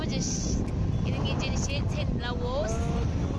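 People talking over a steady low rumble, with a voice rising and falling in pitch about two and a half seconds in.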